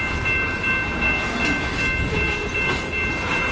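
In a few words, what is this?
freight train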